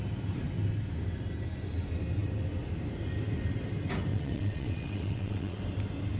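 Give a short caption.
Double-stack intermodal freight train rolling past, its well cars making a steady low rumble on the rails, heard from inside a car.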